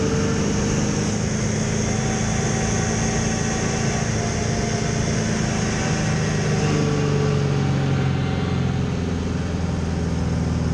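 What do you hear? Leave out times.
Aerobatic biplane's piston engine and propeller heard from the cockpit, running loud and steady under power through aerobatic manoeuvres, with the pitch rising and falling a little as speed and attitude change.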